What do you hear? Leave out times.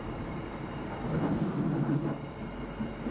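Passenger train running along the line.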